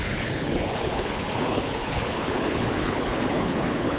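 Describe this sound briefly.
Waterfall rushing steadily and loudly, likely the Giessbach falls.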